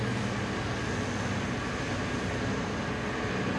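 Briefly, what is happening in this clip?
Heavy diesel engine of a Liebherr R 964B hydraulic excavator running steadily as it works, with a dump truck's diesel alongside.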